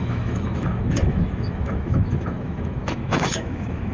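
A hand tube expander clamped on a copper pipe is being worked, giving a few light metallic clicks and a short metal clatter about three seconds in. A steady low rumble runs underneath.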